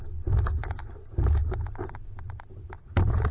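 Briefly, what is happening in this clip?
One-person outrigger canoe (va'a) paddled at a steady rate.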